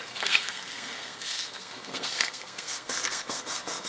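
Hands rubbing over a sheet of watercolour paper, pressing a glued paper bag flat: faint papery swishes that settle, about three seconds in, into a steady back-and-forth of about four strokes a second.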